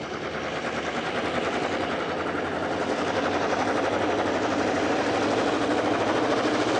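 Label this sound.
diesel locomotive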